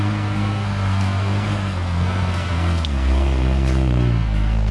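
Land Rover Series 1 engine pulling steadily up a muddy woodland climb, its note shifting in pitch partway through and growing louder as the vehicle comes close about three seconds in.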